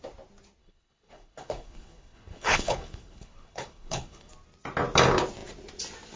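Irregular clicks, taps and knocks of hands handling a heating receiver's plastic wall plate, the receiver unit and small tools. The loudest knocks come about two and a half seconds in and again about five seconds in.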